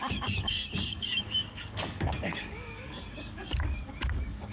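A plastic kayak hull knocking and bumping against a wooden dock as a man clambers out of it onto the boards. There are a few sharp knocks about two seconds in and three heavier dull thumps near the end.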